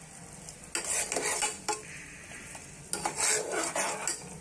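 Steel spoon stirring and scraping around a steel saucepan of boiling sugar syrup, in two short bouts with sharp clinks of spoon on pan. A faint sizzle of the syrup cooking down runs under it.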